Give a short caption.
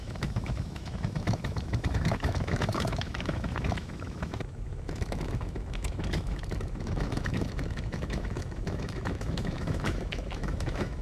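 Loaded folding camp wagon rolling over stone paving blocks.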